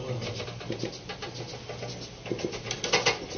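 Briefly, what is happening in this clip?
Old treadle sewing machine driven by foot: the cast-iron treadle and the machine's mechanism clicking and rattling in irregular bunches, over a steady low hum.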